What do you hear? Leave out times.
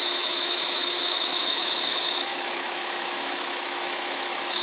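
Diesel engines of a JR Shikoku 2000 series tilting express train running as it moves slowly along the platform, over a steady low hum.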